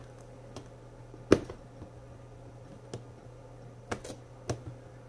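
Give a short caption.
Small hand cutters snipping the round plastic rivet heads that hold the keyboard into an HP Envy x360 15m palm rest, cutting them off so the keyboard can come out. Irregular sharp clicks and snips, a few of them much louder, over a steady low hum.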